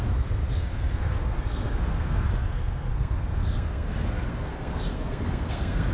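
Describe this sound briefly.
Wind buffeting the microphone of a helmet-mounted action camera while cycling, heard as a loud, steady low rumble.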